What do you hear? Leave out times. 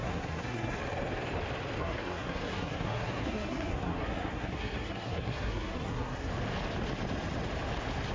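Sodi kart's engine running at racing speed, heard from an onboard camera and mixed with heavy wind noise on the microphone. The sound is loud and steady, with a faint engine note shifting in pitch now and then.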